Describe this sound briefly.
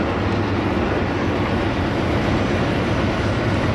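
Amtrak California Zephyr passenger train passing close by.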